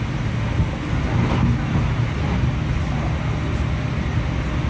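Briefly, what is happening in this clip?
Running noise of an electric train heard from inside the car: a steady low rumble with a few faint clicks.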